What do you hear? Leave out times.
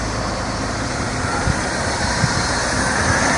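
Range Rover Sport engine running at low revs as the SUV wades slowly through water, getting steadily louder as it comes closer, with water washing around the body and wheels.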